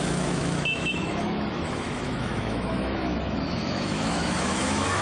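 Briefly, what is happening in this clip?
Street traffic noise with car horns.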